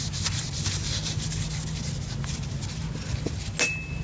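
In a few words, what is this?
cloth rubbing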